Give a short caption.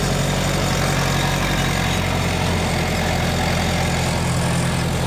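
Fiat 70-66 tractor's four-cylinder diesel engine running steadily under way, heard from inside the cab.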